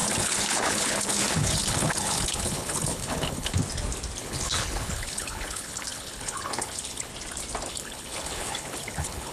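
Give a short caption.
Liquid trickling and dripping, with scattered sharp clicks and small knocks.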